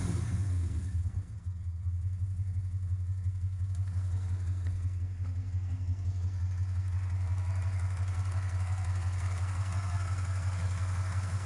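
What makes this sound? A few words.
car engine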